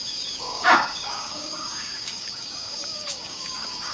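A baboon gives one short, sharp alarm bark about a second in, over a steady high drone of night insects.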